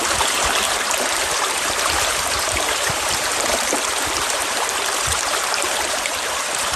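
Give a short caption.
The Spree river's running water rushing and gurgling in a steady wash.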